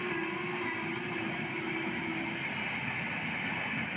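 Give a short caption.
Long passenger train passing at speed: the steady rush and rumble of its coaches running on the track.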